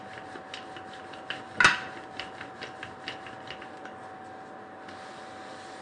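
Wooden rolling pin rolling out a paratha dough ball on a floured countertop: rubbing strokes with scattered clicks and knocks, the loudest a sharp knock about one and a half seconds in, easing off near the end as the dough is lifted and turned.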